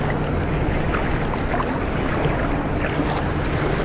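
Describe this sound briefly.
Shallow surf washing and lapping.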